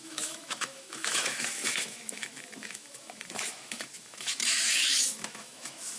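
Sheet of origami paper rustling and crinkling as it is folded in half and the fold pressed flat, with scattered light ticks and a longer rubbing swish about four and a half seconds in.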